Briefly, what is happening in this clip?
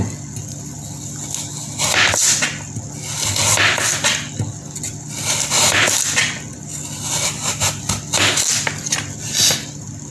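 Kitchen knife slicing raw carrots lengthwise on a plastic cutting board.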